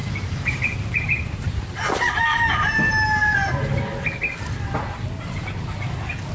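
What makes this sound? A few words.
rooster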